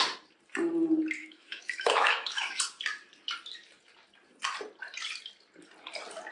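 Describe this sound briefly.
Water splashing and sloshing in a plastic tub as a wet cat is bathed and washed with a cloth: a run of uneven splashes.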